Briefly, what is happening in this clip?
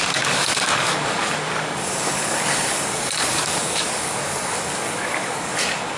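Aerosol spray-paint can hissing in short spurts as an outline is traced on a wall.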